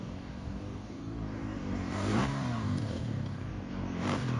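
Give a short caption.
Dirt bike engines revving and accelerating, the pitch climbing and dropping again and again through the gears.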